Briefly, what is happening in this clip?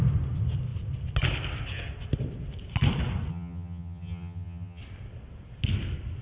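A football (soccer ball) kicked back and forth in one-touch passes and controlled on first touch.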